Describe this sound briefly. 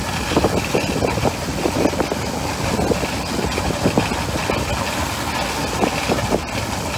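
A lobster boat's engine running steadily while a trawl of traps is hauled, with uneven gusts of wind noise on the microphone.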